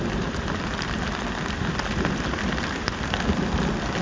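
Steady heavy rain, with many separate drops ticking sharply against the steady rush.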